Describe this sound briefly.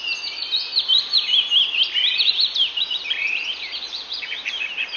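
Several small birds chirping and singing at once, a dense chatter of rapid high notes.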